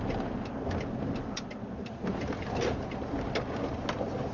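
Vehicle rolling slowly onto gravel, heard from inside the cab: a steady low running rumble with irregular sharp clicks of stones popping under the tyres.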